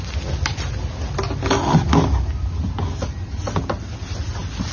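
Handling noise from a plastic funnel being picked up and pushed into a car's fuel filler neck: a few scattered clicks and short rubbing scrapes over a low steady rumble.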